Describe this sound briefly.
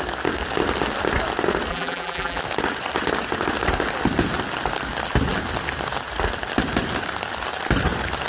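Fireworks display: aerial shells bursting with sharp bangs.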